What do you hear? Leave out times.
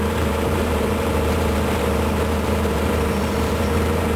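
Volvo EC210B excavator's diesel engine running steadily close up, a constant low drone with a steady hum above it.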